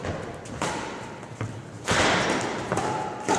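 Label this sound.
badminton racket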